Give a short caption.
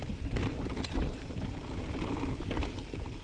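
Mountain bike rolling over a rough, stony trail: continuous tyre noise with frequent knocks and rattles from the bike.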